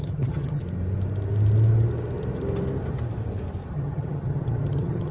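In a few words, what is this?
vehicle engine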